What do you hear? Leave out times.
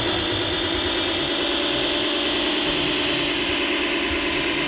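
Radio-controlled model Volvo FH16 tipper truck driving, its electric drive motor and gearbox giving a steady, layered mechanical whine.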